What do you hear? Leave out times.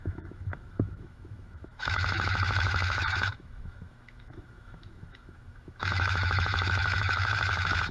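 Airsoft electric rifle (AEG) firing four full-auto bursts, a rapid buzzing rattle of the gearbox cycling.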